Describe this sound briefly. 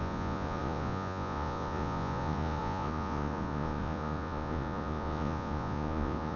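Narrow-gauge diesel railcar running uphill on the line: a loud, steady drone of engine and wheels on the rails.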